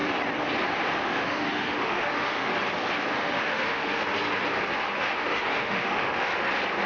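Steady machinery noise from a running dog food processing line: a rotating stainless steel seasoning drum turning, with kibble tumbling and rattling inside it, over a faint low hum.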